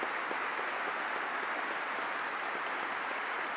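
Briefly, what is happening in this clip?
A large audience applauding in a big, echoing hall.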